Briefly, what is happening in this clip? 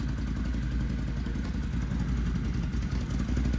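Can-Am Renegade XMR 1000R's Rotax V-twin engine idling steadily, shortly after its first start out of the crate.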